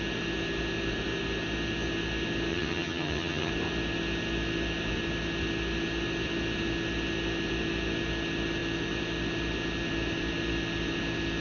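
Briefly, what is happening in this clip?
Quadcopter drone's propellers and motors whirring steadily in flight.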